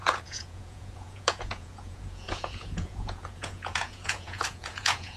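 Dry crackers crunching as they are bitten and pushed into an already full mouth: soft, irregular crackly clicks.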